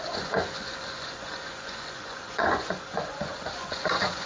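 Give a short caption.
Wooden spatula scraping and knocking against a nonstick frying pan while breaking up clumps of fried rice, over a faint sizzle. A few separate strokes come first.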